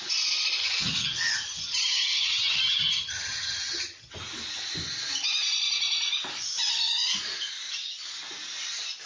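Young cockatiels giving harsh, rasping begging calls in repeated bouts of about a second each while being hand-fed from a syringe.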